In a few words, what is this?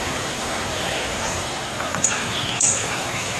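bird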